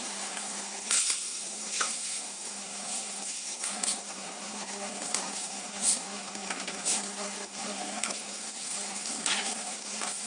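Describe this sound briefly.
Seafood cooking in a steel wok: a steady hiss of simmering over a steady hum, broken by clinks of metal tongs and the lid against the pan.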